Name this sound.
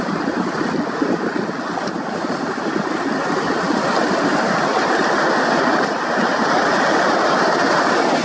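waves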